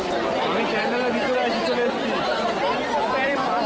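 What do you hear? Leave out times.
Crowd chatter: many people talking at once, overlapping voices with no single speaker standing out, at a steady level.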